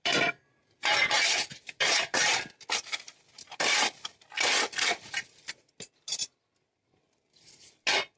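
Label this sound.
dustpan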